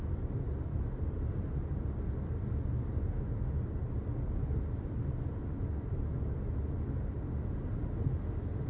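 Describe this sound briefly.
A 2022 Jeep Compass Latitude being driven, giving a steady low road and engine rumble that holds even throughout.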